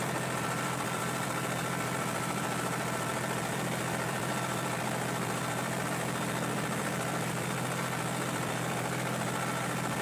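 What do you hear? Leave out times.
Deutz tractor's air-cooled diesel engine running steadily.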